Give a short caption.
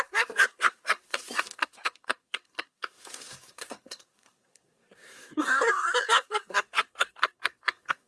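A man laughing hard in three bouts of rapid, pulsing laughter, the last one shorter.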